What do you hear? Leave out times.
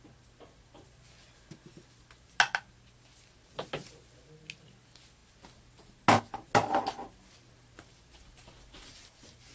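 Occasional light knocks and clatter of utensils and plastic containers being handled on a tabletop.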